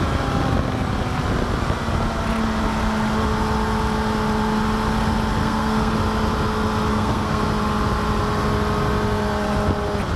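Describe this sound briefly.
Suzuki GSX-R1000 inline-four engine at full throttle.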